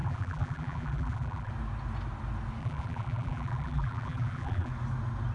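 Fox-body Ford Mustang's engine idling with a steady, low-pitched sound as the car creeps forward.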